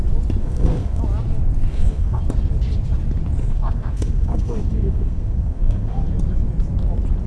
Manning Rd SW, Marietta, GA 30060 Marietta, GA, USA - Laurel Park - Tennis Lesson
A lesson in one of the tennis courts of Laurel Park. The recording was taken from a distance on a bench. Other sounds not related to the lesson can be heard from the surrounding area, such as from traffic, birds, and other sources that are more difficult to identify.
[Tascam Dr-100mkiii & Primo EM272 omni mics)